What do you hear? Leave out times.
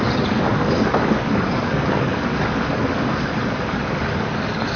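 Steady rushing outdoor background noise with faint high chirps scattered through it.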